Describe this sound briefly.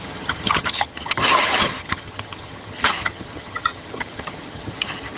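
Irregular crunches, rustles and clicks of someone moving through a room full of clutter: footsteps on debris and cardboard and things being brushed and shifted.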